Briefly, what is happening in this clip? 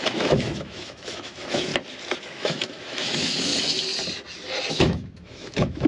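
Cardboard box and vinyl carry bag being handled as traction boards are slid out of their packaging.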